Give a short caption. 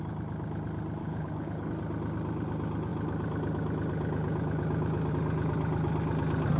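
Kubota L3408 tractor's three-cylinder diesel engine running steadily under load while it drives a rear rotavator through wet paddy mud.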